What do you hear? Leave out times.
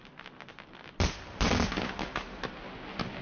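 Italian-style aerial fireworks display.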